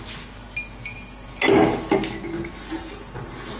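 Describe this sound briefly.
Kitchen dishes and cutlery clattering.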